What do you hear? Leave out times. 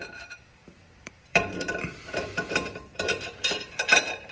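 Glass clinking as a broken glass bottle packed with crumpled aluminium foil is handled on a microwave's glass turntable among loose glass shards.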